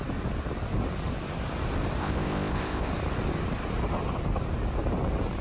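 Rough surf breaking on the beach, stirred up by an approaching typhoon, with strong wind buffeting the microphone in a steady low rumble.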